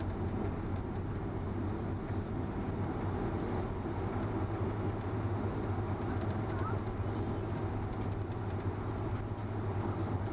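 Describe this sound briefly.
Steady cabin noise inside a jet airliner rolling along the runway after touchdown: a low, even engine hum with rumble.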